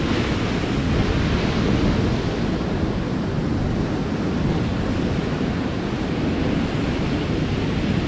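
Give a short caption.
Sea surf breaking and washing over a rocky shore, mixed with wind buffeting the microphone as a steady low rumble.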